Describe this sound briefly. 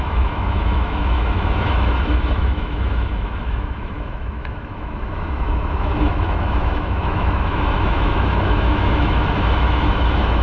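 Motorcycle on the move.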